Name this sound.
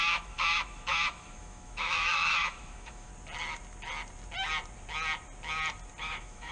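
goose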